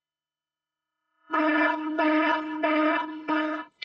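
A warning alarm: four loud buzzing beeps about two-thirds of a second apart, starting about one and a half seconds in.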